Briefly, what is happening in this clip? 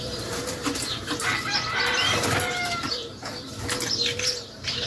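Malinois (Waterslager) canaries fluttering and flapping their wings as they fly between perches in an aviary, with short bursts of chirping calls now and then.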